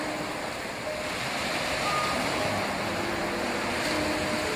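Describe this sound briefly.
Ocean surf washing onto a sandy beach: a steady rush of breaking waves, with a few faint held tones over it.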